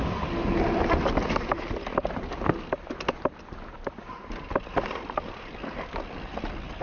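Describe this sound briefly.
Mountain bike riding down a dirt trail: wind buffets the microphone and the tyres roll over dirt and gravel, rising and falling with speed.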